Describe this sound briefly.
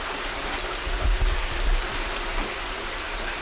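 Steady rush of running water as water dumped from a pool in a truck bed keeps pouring and draining away.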